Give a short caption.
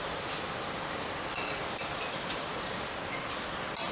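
Scattered clinks and taps of a spoon against a ghee jar and the pan rim as tablespoons of ghee are spooned into the thick kesari.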